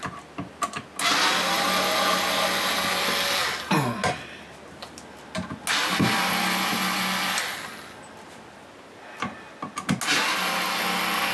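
Electric screwdriver whirring in three spells of about two seconds each as it backs screws out of an inverter's aluminium case, with small clicks and knocks in between.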